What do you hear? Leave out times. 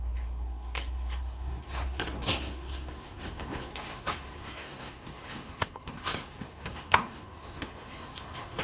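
Irregular metallic clinks and knocks of hand tools and parts as a dirt bike's front axle is worked loose and the front wheel is pulled from the fork.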